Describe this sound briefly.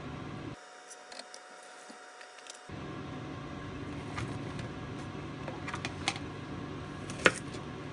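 Kitchen prep sounds: scattered clicks and knocks of a knife, plastic containers and lids on a plastic cutting board.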